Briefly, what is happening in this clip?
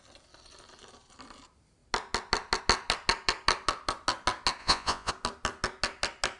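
Metal teaspoon working fine ballast grit along model railway track.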